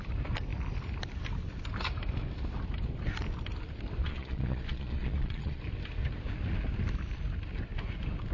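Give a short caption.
Wind buffeting the microphone of a camera on a mountain bike ridden at speed, a steady low rumble, with scattered clicks and rattles from the bike and tyres on rough trail.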